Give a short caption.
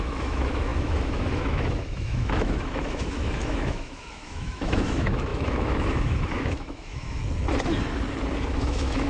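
Wind rushing over an action camera's microphone as a mountain bike rolls down a dirt trail.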